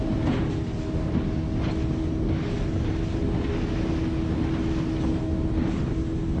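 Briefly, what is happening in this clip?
Small tuna-seiner speedboat running at speed across open sea: its engine holds one steady high note under loud water and wind noise, with repeated slaps of the hull and spray against the waves.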